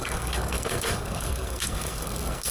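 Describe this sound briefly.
Trek 8500 mountain bike's drivetrain clicking and ticking as the chain and cranks are worked.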